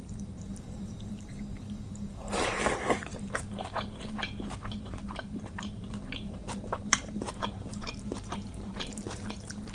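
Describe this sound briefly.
Close-miked eating by hand: fingers squishing and mixing wet, water-soaked rice, with steady chewing and small mouth clicks.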